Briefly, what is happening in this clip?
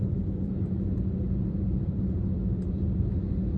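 Airbus A320-214 cabin noise heard from a window seat over the wing: the CFM56 turbofan engines and rushing airflow make a steady noise with a constant low hum, while the airliner descends towards landing.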